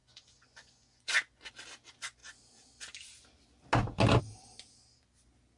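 Utility knife slitting the sealing label on a small clear plastic connector box: scattered light scratches and clicks, then two sharp knocks of the hard plastic box being handled about four seconds in.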